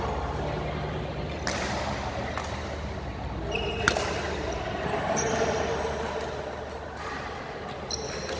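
Badminton rally: sharp cracks of rackets striking the shuttlecock, the loudest about four seconds in, and short high squeaks of court shoes on the hall floor.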